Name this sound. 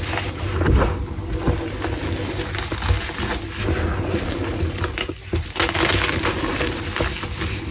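gym chalk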